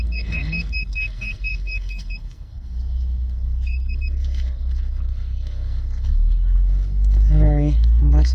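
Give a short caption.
Handheld metal-detector pinpointer beeping in rapid, high-pitched pulses as it is worked through loose soil, signalling a buried metal target.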